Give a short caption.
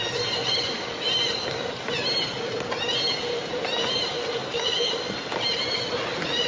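Baby macaque screaming to call its mother.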